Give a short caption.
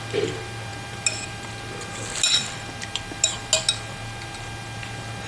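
Spoon clinking against a bowl, several sharp separate clinks.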